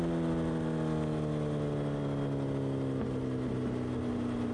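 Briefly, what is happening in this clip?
Kawasaki ZX-10R's inline-four engine through an SC-Project exhaust, running under way. The engine note holds, sags.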